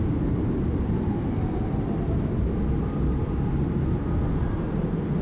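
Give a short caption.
Steady low roar of rushing water echoing inside the man-made volcano, muffled through a waterproof camera housing, with faint distant voices.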